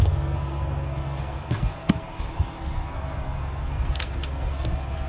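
Mercury four-stroke outboard motor idling steadily, with a few short knocks and clicks from the rod and rod holder being handled.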